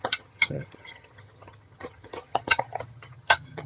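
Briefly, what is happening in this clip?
Metal cooking utensils and camp dishes clinking and knocking in a run of sharp clicks.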